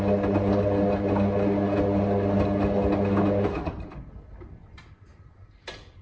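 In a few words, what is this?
washing machine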